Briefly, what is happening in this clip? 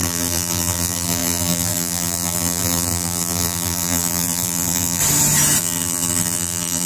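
CNC band saw running, its narrow blade cutting a curve through a stack of timber blocks: a steady mechanical hum under a constant high hiss.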